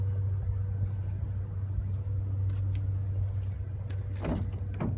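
A car door on a 2013 Toyota RAV4 being handled and opened: two sharp knocks about half a second apart near the end, over a steady low hum.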